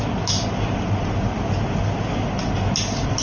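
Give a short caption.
Metal spoons clicking and scraping against each other while mashed potato is scooped and spooned out: about eight short, sharp clicks at uneven intervals, with a steady low hum underneath.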